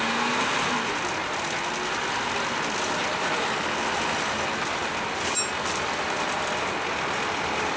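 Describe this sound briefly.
Scania N230UD double-decker bus heard from inside the passenger saloon, its 9.3-litre five-cylinder diesel running with a steady hum.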